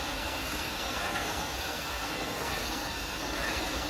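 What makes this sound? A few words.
passenger train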